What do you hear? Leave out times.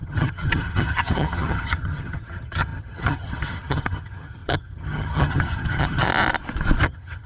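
Chest-mounted GoPro housing scraping and knocking against the wearer's clothing and harness as he moves, in an irregular string of rubs and bumps with low rumble on the microphone.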